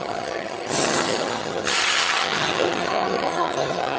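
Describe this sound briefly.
Spectators chattering beside a futsal game on a hard court in a large roofed hall, with a few sharp thumps of the ball.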